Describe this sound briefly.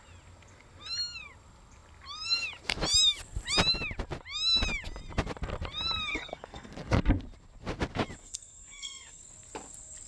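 Very young kitten mewing.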